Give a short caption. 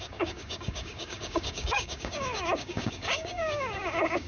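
Newborn puppies nursing.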